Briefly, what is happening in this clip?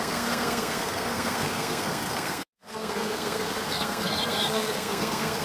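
Waterfall rushing steadily.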